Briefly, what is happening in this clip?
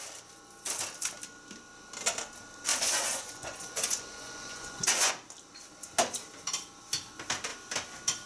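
Thawed strawberries dropped by hand into a glass, landing with short irregular knocks and clatters.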